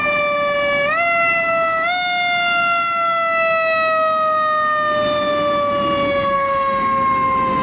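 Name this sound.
fire truck siren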